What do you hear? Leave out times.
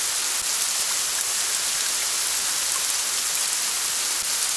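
Steady rain falling: an even, hissy wash of sound that holds level throughout, with no breaks or single loud drops.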